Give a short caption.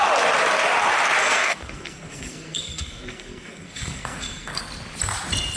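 Table tennis rally: the ball clicking back and forth between bats and table.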